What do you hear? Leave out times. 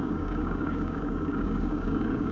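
Steady low rumble of a mountain bike rolling on asphalt, tyre and wind noise picked up through a handlebar-mounted action camera.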